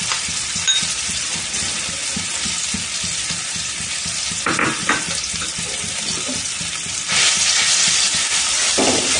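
Ground raw banana peel paste sizzling in hot oil in a wok, a steady frying hiss. There are a couple of short knocks about halfway, and the sizzle grows louder about three quarters of the way in as a spatula starts stirring the paste.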